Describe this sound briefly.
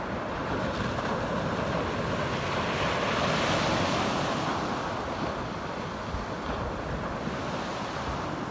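Small waves breaking and washing up a pebble beach.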